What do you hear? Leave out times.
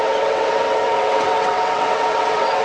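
Steam locomotive whistle blown in two long blasts, a steady tone of several pitches together.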